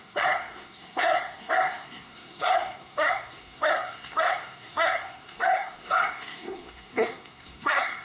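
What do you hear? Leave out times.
Recorded dog barking played through a Bluetooth speaker.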